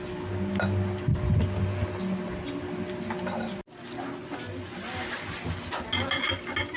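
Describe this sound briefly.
Light clinks and taps of kitchenware.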